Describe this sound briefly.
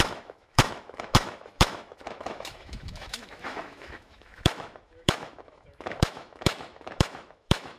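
Handgun fired rapidly on a practical-shooting course of fire: sharp cracks come mostly in quick pairs, two shots per paper target, with short gaps between pairs, about two dozen shots in all.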